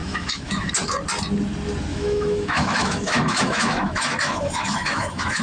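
Hitachi hydraulic excavator working a pile of soil and rocks: its diesel engine runs steadily, a brief whine is heard about two seconds in, and from about three seconds in there is a rough, dense clatter and scrape of rocks and earth.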